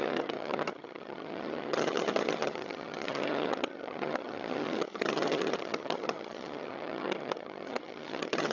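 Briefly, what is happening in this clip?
Professional fireworks display: a dense, continuous crackling rush from gold fountains, comets and aerial bursts, broken by many sharp bangs and cracks throughout.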